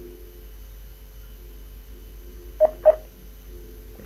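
A telephone line on hold, heard faintly through the phone: low steady tones, then two short beeps close together about three seconds in.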